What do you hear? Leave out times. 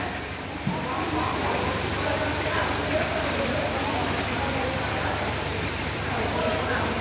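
Crowd of spectators talking continuously around a sand volleyball court.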